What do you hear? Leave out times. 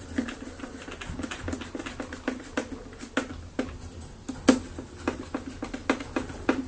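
Hand screwdriver driving screws into the plastic wiring cover on a Dyson DC24's ball housing: irregular clicks and ticks of the driver and plastic parts, with a few louder knocks.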